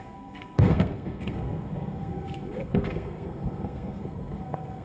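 Aerial fireworks shells bursting: a loud bang about a second in, with a long low rolling echo, then a second, shorter bang about two seconds later.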